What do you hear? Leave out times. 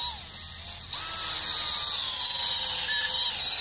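Battery-operated drill spinning a valve-guide reamer in and out of a Continental O-200 cylinder's valve guide. The motor whines continuously and its pitch wavers as the reamer loads and frees.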